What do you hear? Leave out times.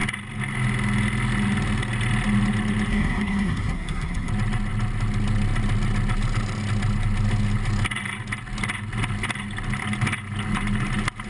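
Onboard engine of a small winged dirt-track race car running steadily at low speed, rolling in line with other cars whose engines are also running. Its sound dips briefly a few times.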